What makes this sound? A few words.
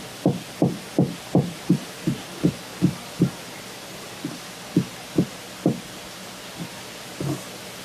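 knife chopping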